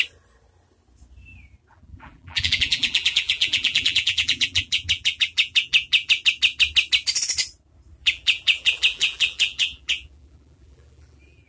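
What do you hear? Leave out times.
Kapas tembak bulbul singing its rapid 'tembakan'.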